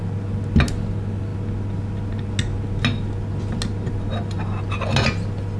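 Scattered sharp clicks and light metallic knocks as the instrument's end cap and Molex battery connector are handled and fitted into the housing, about five over a few seconds, with a quick double click near the end, over a low steady hum.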